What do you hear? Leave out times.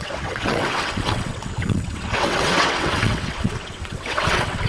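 Adolescent African elephant swimming in a dam: water sloshing and splashing in several short surges.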